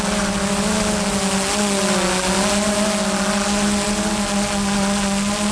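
Quadcopter drone's electric motors and propellers whining steadily, picked up by its onboard camera, with the pitch wavering and dipping briefly about two seconds in as the motor speeds shift. Wind buffets the microphone underneath.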